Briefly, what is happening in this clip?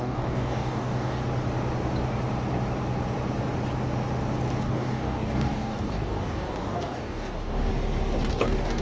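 Fishing boat's engine running steadily underway over water churning in the deck live well.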